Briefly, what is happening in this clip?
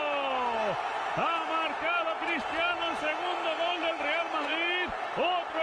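A television commentator's long, held goal cry over a roaring stadium crowd.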